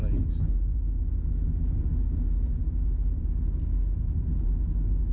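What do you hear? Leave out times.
Steady low rumble of a car being driven, engine and tyre noise heard from inside the cabin.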